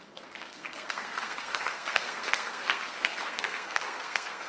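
Theatre audience applauding, a dense patter of hand claps that swells over the first second or so.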